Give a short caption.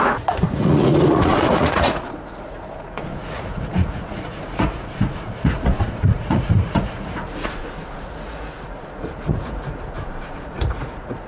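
Bottles, a plastic basket and packets being taken out of a kitchen cabinet and set down on a wooden floor.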